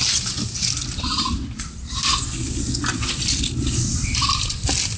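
Footsteps and rustling through tall grass, with handling noise from a handheld camera: an irregular run of scuffs and crunches over a low rumble.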